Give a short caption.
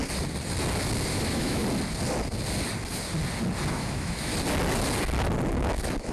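Loud, gusty wind rushing over the onboard camera's microphone as the rocket's upper payload section falls under a small parachute after deployment. The rush is steady, with a few brief dips.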